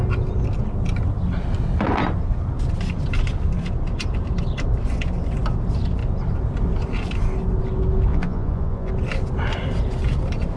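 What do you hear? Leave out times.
Small metallic clicks and taps of a hand wrench working tight bolts under a car's hood.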